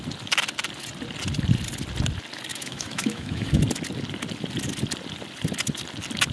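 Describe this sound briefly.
Knife cutting through a raw potato held in the hand: repeated crisp cuts at an uneven pace, with pieces dropping into a pot of stew.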